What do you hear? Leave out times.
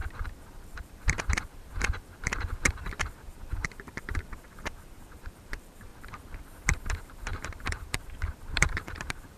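A mountain bike clattering and rattling over a rough dirt trail, with frequent sharp knocks and jolts from the bike and the camera on it, over a low rumble of wind and handling noise.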